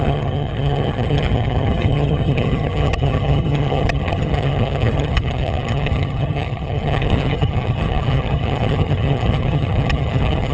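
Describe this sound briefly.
Riding noise from a bike-mounted camera: wind rumbling on the microphone over the fat-tire mountain bike's tires rolling on dirt trail, with frequent small rattles and clicks as the bike bounces along. The level swells and eases with the riding speed.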